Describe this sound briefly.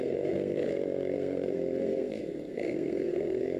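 Trail motorcycle engine running under riding load, its pitch rising and falling as the throttle is opened and closed, with rattling from the bike over the rough track.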